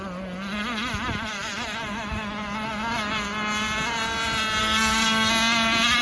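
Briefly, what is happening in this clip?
Enforcer Stingray RC hydroplane running flat out across the water, a steady buzzing whine whose pitch wavers as the hull skips over the chop.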